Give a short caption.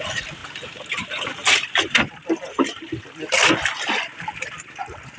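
Fishing net being paid out over the side of an outrigger boat: irregular splashes as the net and its floats drop into the sea, over water lapping against the hull.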